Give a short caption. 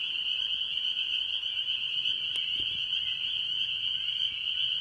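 A dense breeding chorus of spring peepers, with other tree frogs mixed in. Countless high peeps blend into one steady, shrill ring.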